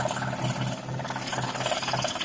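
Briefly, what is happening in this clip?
Scroll saw running, its fine blade reciprocating and cutting intricate fretwork in thin plywood: a steady motor hum under a rasping cutting noise that swells and eases as the piece is fed and turned.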